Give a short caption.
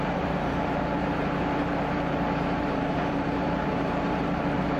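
Fire engine's engine running steadily with a constant hum.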